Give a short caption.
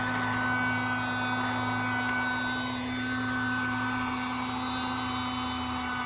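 Tiny USB-powered handheld vacuum's motor running with a steady whine.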